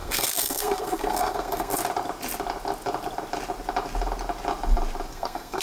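A crunchy bite into a puffed rice cake about half a second in, then chewing with small crackles and another sharp crunch near the end. A faint steady hum runs underneath.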